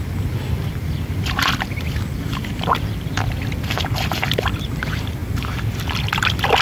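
A few short splashes and sloshes of muddy water as a hand works in a small water-filled hole dug in the ground. The sharpest splash comes about one and a half seconds in, and a small cluster follows near the end, over a faint steady background.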